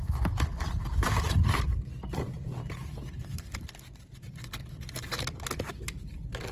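Hands opening a diecast toy car's packaging: rustling and crinkling with scattered clicks and taps, busiest about a second in.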